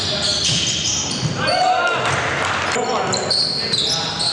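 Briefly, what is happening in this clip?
Live basketball game sound in a large gym: a ball bouncing on the hardwood court and players calling out, echoing in the hall.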